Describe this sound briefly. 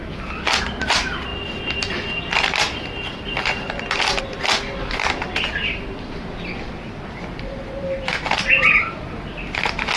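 A plastic 3x3 Rubik's cube being turned by hand during a solve: faint, irregular clicks and clacks of its layers rotating, in quick clusters with short pauses between.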